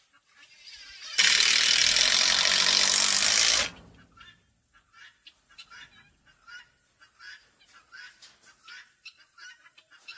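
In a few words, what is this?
drill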